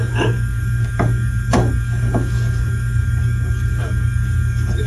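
Steady low electrical hum, with a few small clicks and taps from hardware being handled while a wing strut is fitted under the top wing of a model biplane. The sharpest click comes nearly two seconds in.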